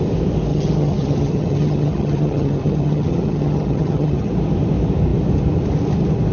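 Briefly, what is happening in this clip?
Inside an R142 subway car running on the rails: a steady rumble of wheels and motors, with scattered clicks and a faint squeal of wheels.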